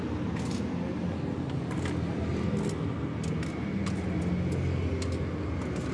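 Sharp metallic clicks of steel tongs knocking against an aluminium noodle pot as noodles are lifted and stirred in boiling water, over a steady low rumble.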